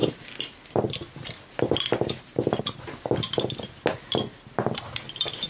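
Irregular light clicks and clinks of small hard objects tapping together, about three a second, each short with a brief high ring.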